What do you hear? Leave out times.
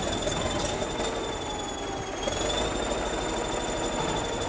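Diesel engine of a crawler bulldozer running close by.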